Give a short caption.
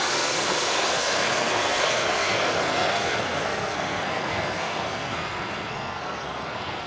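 A twin-engine jet airliner landing, passing low overhead on final approach. The engines' high fan whine holds steady as the jet closes in.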